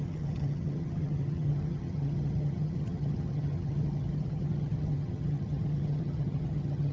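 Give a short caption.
Boeing 747 heard from inside the passenger cabin during the initial climb after takeoff: a loud, steady rumble of jet engines and rushing air.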